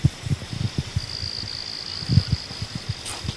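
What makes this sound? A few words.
cricket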